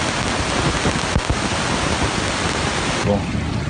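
Steady hiss of rain falling, with one sharp knock about a third of the way in. The hiss cuts off suddenly near the end.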